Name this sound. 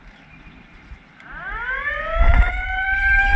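siren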